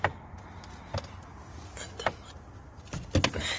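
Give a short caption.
Ratchet tie-down straps being released and taken off: scattered clicks and knocks from the ratchet buckles and hooks, with the webbing rasping briefly, over a steady low hum.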